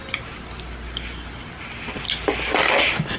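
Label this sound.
napkin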